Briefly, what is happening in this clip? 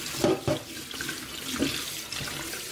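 Kitchen tap running cold water over cooked noodles in a perforated stainless-steel colander while they are rubbed and rinsed by hand, with scattered knocks throughout. The water runs in a short stretch, pauses briefly.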